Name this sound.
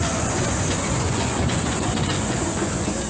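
throwing knife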